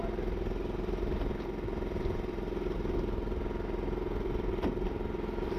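Boat engine running steadily, with a faint click or two.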